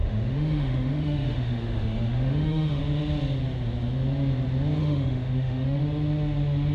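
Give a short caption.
V/Line N class diesel locomotive's two-stroke EMD V12 engine working as the locomotive draws slowly in, its note wavering up and down.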